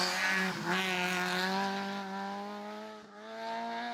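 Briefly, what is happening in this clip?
Engines of racing hatchbacks revving hard through tight hairpins and cone chicanes, one car after another. The revs climb.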